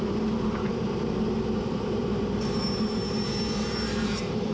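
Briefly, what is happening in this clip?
Table saw motor running steadily with an even hum.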